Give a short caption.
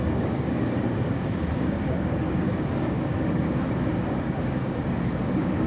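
Heard from inside a 1999 NovaBus RTS transit bus, its Cummins ISC straight-six diesel runs steadily.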